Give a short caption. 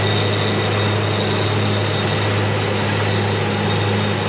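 New Holland CR960 combine harvester running steadily while harvesting corn, a continuous low machine hum.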